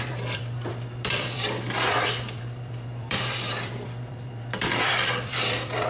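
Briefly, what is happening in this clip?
A spoon scraping and knocking around the inside of a large metal stockpot while a hot coconut-milk and corn mixture is stirred. It comes as repeated scraping strokes with a few sharper clinks against the pot.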